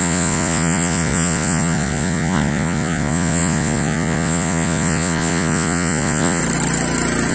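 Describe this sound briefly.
A motor engine running at a steady speed: a constant drone that holds one pitch throughout, with faint voices in the background.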